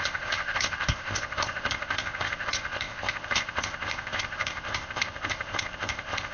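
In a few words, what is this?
hydraulic breaker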